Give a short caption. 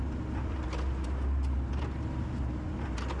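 Diesel engine of a tracked excavator running steadily under load while it digs a trench, with scattered knocks and scrapes through it.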